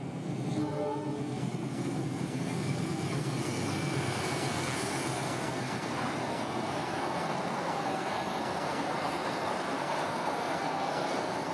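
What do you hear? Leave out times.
Passenger train running through a station at speed without stopping.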